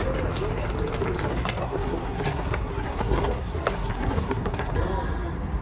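A pan of braised chicken stew simmering, the thick sauce bubbling with many small pops.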